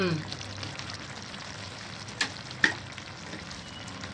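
Chicken curry gravy sizzling and bubbling steadily in a kadai on a gas flame. Two sharp knocks about half a second apart come near the middle.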